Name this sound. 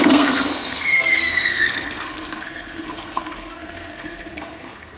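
water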